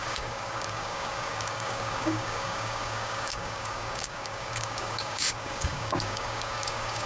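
Scattered sharp clicks and small scrapes of pry tools working a glued lithium-polymer battery loose from a Wiko View 2 smartphone frame, the battery's adhesive softened with isopropyl alcohol. A steady low hum runs underneath.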